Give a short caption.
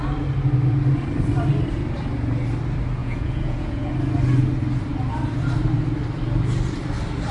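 Busy city street: a motor vehicle's engine running with a steady low hum, and voices of people talking nearby.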